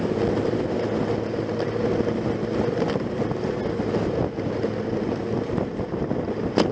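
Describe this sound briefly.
Motorcycle engine running steadily at cruising speed, heard from a bike-mounted camera with wind rushing over the microphone.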